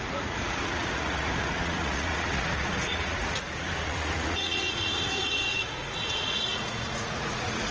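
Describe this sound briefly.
Busy street noise of passing traffic and voices.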